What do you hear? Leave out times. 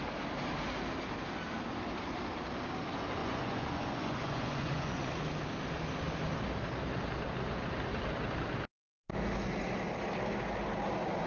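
Heavy-vehicle engine and road noise running steadily.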